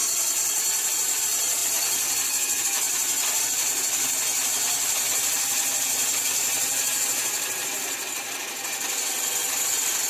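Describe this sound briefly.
Drill press running a large hole saw into a round wooden post.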